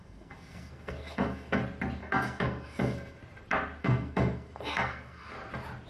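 Eating sounds of fufu and light soup eaten by hand: a run of short mouth smacks and slurps, roughly two a second, starting about a second in.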